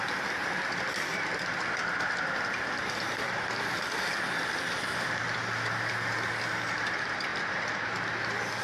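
A large bunch of road racing bicycles rolling past close by: a steady whir of tyres and drivetrains with scattered sharp clicks. A low steady hum joins about three seconds in.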